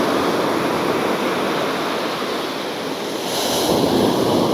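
Sea surf washing on the shore, a steady hiss of waves with a brighter wash about three and a half seconds in.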